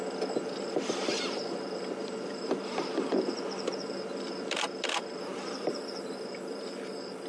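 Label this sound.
cricket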